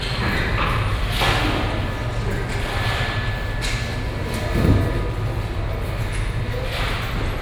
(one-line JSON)
{"title": "Art Center, Kaohsiung City - Construction", "date": "2014-05-21 17:30:00", "description": "Construction of the exhibition\nSony PCM D50+ Soundman OKM II", "latitude": "22.62", "longitude": "120.28", "altitude": "1", "timezone": "Asia/Taipei"}